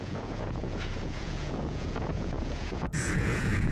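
Cyclone-force wind blowing hard and buffeting the phone's microphone in a steady rough rumble. About three seconds in, the audio cuts abruptly to a louder stretch of gusting wind.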